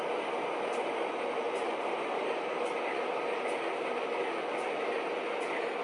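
Steady diesel idle from the onboard sound systems of O gauge model diesel locomotives, with faint high clicks about once a second.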